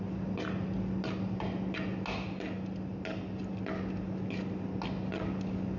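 Metal spoon knocking and scraping against a bamboo bowl while tossing sliced mushrooms with pepper and salt, short sharp clicks about two a second, over a steady low hum.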